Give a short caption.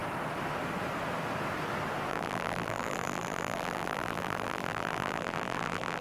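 Steady vehicle and traffic-type noise.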